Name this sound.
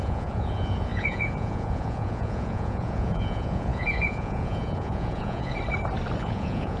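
bird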